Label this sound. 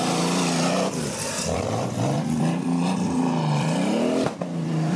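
truck engine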